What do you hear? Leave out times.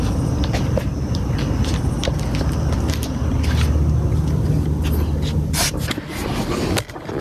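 Pickup truck engine idling steadily, with scattered short clicks and knocks over it.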